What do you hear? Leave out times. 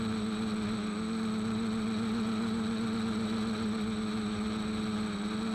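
Motor and propeller of a radio-controlled model plane, heard close up from a camera mounted on the airframe.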